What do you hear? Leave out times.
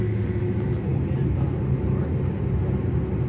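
Boeing 767 jet engines heard from inside the cabin.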